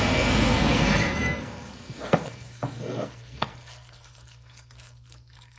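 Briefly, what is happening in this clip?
Mashed tomatoes sizzling in a hot nonstick frying pan while being stirred with a wooden spoon, cooking off excess moisture over medium heat.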